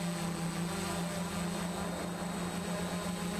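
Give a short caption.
DJI F450 quadcopter's four brushless motors and propellers buzzing steadily in flight, heard from the camera mounted on the aircraft.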